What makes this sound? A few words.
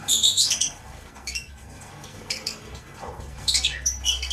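lovebird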